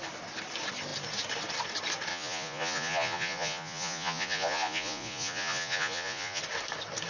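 A silicone spatula stirring flour into a wet dough in a stainless steel bowl: a run of irregular wet squelches and small clicks.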